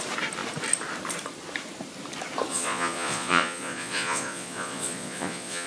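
Two dogs playing tug with a rope toy: soft, irregular scuffling and mouthing sounds with small dog noises mixed in.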